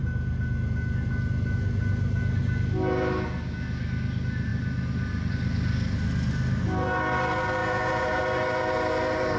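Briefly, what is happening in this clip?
Kansas City Southern diesel locomotive sounding its multi-tone air horn in the grade-crossing pattern (long, long, short, long) as it approaches a crossing. A crossing signal bell rings throughout, and the engine's rumble grows steadily louder as the train nears.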